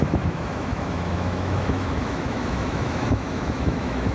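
Engine and road rumble of a car driving along, heard from inside the car, with wind buffeting the microphone.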